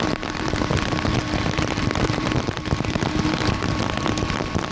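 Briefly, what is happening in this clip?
Heavy rain: a dense, even crackle of drops hitting a surface, with a steady low hum underneath.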